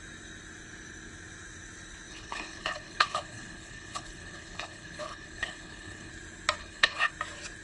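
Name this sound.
wooden spoon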